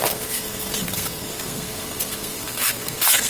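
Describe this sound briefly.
Pocket Adding Machine, a small metal slide adder, being slid out of its sleeve and handled.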